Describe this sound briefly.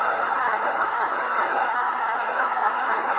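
Class 56 diesel sound file from a Coastal DCC sound decoder playing through a small 20x20 mm megabass speaker in the standing model.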